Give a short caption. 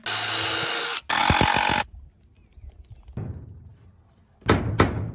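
A DeWalt cordless drill-driver runs in three short bursts, driving screws into wooden boards.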